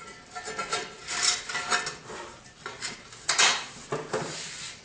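Thin stainless steel wire mesh being pressed and fitted into the sheet-metal coolant drain tray of a Tormach PCNC 1100 mill: irregular metal clattering and rattling, with sharper knocks about one and a half and three and a half seconds in.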